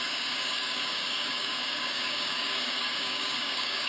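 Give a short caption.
Sears Craftsman electric drill running steadily, turning a piloted boring tool dry through a valve guide in a cast iron cylinder head to open it 0.030 in oversize for a bronze guide liner.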